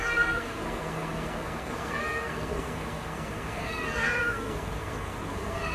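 Cat meowing: four short meows, roughly two seconds apart.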